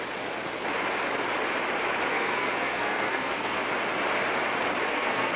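Mountain stream cascading down over solid rock, a steady rush of falling water that grows a little louder about half a second in.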